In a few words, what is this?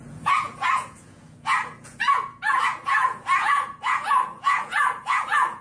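dog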